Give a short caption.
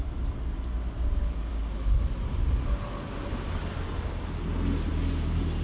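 Cars' engines and exhausts driving past one after another, each note rising as it accelerates and falling away as it passes.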